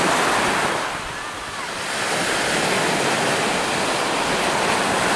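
Surf washing up onto a sandy beach, swelling at the start, easing briefly, then building again, with wind on the microphone.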